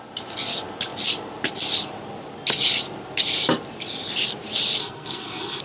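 Paintbrush scrubbing paint onto paper in short strokes, a quiet rasping swish about twice a second. There is one sharp tap a little over three seconds in.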